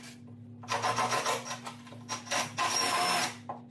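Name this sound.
drill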